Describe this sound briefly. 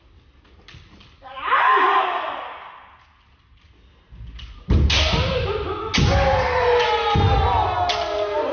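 Kendo practitioners' kiai, long drawn-out yells, come in several bursts, echoing in a large wooden hall.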